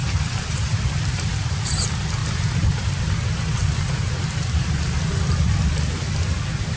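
Steady outdoor background noise, a low rumble with an even hiss, with one short high chirp about one and a half seconds in.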